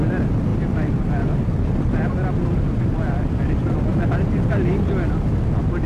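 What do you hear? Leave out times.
Motorcycle engine running at a steady cruising speed with continuous wind rush, picked up by an earphone microphone inside the rider's helmet.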